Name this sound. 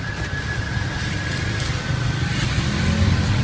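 vehicle horn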